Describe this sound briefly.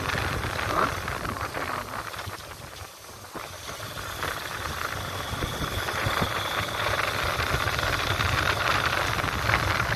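Motorcycle riding noise heard from a helmet-mounted camera: wind rushing over the microphone.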